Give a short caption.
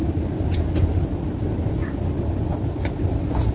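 A small hand tool scraping and rubbing along a cracked plaster wall, in scattered scratchy strokes and clicks.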